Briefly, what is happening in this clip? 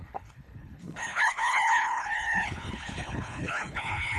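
Gamefowl roosters crowing one after another, some crows overlapping, with hens or roosters clucking between them and a low rumble underneath.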